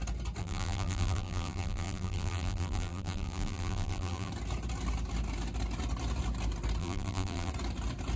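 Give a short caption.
Twin supercharged Chevrolet 496 big-block V8 marine engines running together for the first time, exhausting through the transom outlets with cooling water spraying out. They run at a loud, lumpy idle.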